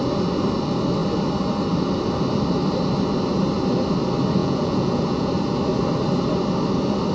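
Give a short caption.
Steady cabin noise of an Ilyushin Il-96-300 airliner on descent toward landing: the even rush of air and hum of its four PS-90A turbofans, with faint steady high tones above it.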